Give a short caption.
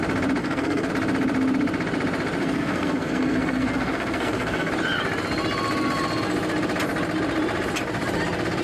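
Roller coaster chain lift running steadily as the train climbs the lift hill, a continuous mechanical clatter and hum.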